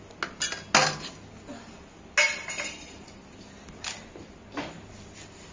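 Raw green mango being sliced by hand with a knife over a steel plate, slices dropping onto it: scattered clinks and knocks on the metal plate, the loudest about two and a half seconds in.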